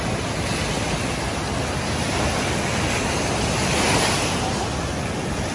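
Surf breaking and washing up a sandy beach, with wind buffeting the microphone; one wave swells louder about three and a half seconds in.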